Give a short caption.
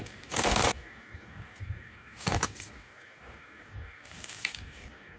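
Paper bag and packaging crinkling and tearing in short, separate bursts.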